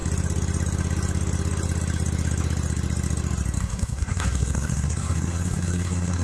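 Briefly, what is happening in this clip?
A Boxer 320 mini skid steer's engine starting.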